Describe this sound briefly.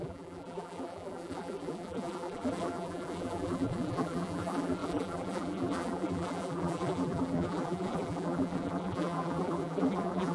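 Freight train of tank wagons behind a class 363 electric locomotive rolling past as it slows to stop in the station.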